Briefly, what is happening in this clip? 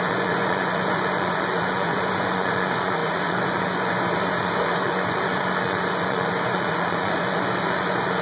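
Steady mechanical hum with a constant low tone, like a small motor or fan running.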